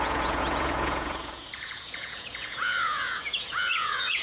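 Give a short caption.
A steady engine sound of the kind laid over model tractors.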